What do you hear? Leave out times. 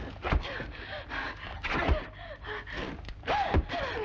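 A gagged woman's muffled moans and whimpers through tape over her mouth.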